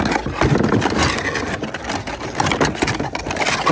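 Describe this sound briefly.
Cardboard boxes being handled and opened by hand: flaps rustling and scraping, with irregular small knocks.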